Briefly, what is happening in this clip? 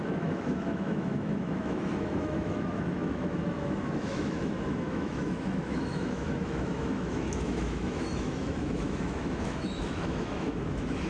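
ČKD Tatra KT8D5R.N2 articulated tram running, heard from inside the passenger compartment.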